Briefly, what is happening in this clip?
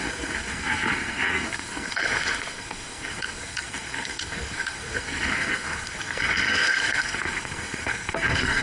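Water sloshing and splashing around a wading angler's legs and hands as a snook is released.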